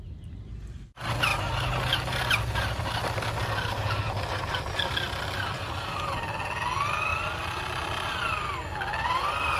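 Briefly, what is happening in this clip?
Small electric motor and plastic gears of a toy truck whining, the pitch wavering up and down as it drives.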